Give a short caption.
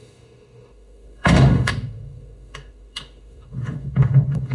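Metal parts being handled and set in a bench vise.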